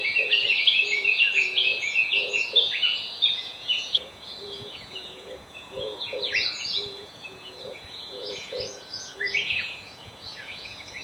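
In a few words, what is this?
songbird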